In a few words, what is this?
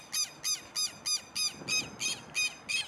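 lapwing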